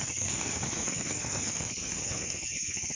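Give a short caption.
Aluminium stovetop pressure cooker whistling: steam lifts the weight on the vent and rushes out in a loud, steady hiss, the sign that the cooker has reached full pressure.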